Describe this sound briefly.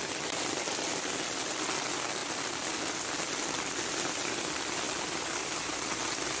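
Rain falling steadily on wet street paving, a dense, even hiss.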